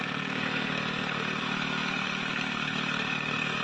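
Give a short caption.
Yanmar 4T88 four-cylinder diesel engine running steadily at a constant idle.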